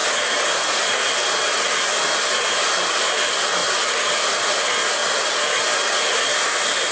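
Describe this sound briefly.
Handheld hair dryer blowing steadily with a faint whine, drying wet watercolour paint.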